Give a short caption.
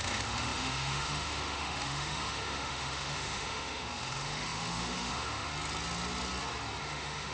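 Sears GT/18 lawn tractor engine running hard with its pitch wavering, over a steady hiss of the rear tyres spinning on asphalt in a burnout.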